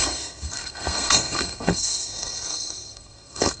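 Rustling and handling noise from a hand-held camera and things being packed into a bag, with a sharp click about a second in and a softer one shortly after.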